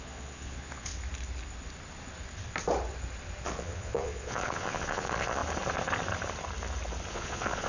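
Coconut-milk stew of chicken giblets and feet bubbling faintly at the boil in a pot, with a few knocks of the ladle against the pot. The bubbling becomes denser from about halfway through.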